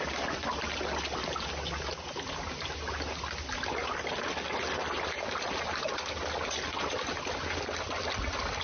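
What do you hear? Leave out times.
A packed crowd of feeding carp splashing and churning at the pond surface, with a constant crackle of slurps and splashes as their open mouths gulp at the water for food.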